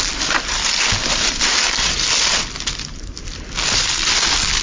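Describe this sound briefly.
Footsteps crunching through dry fallen leaves and brush at a walking pace.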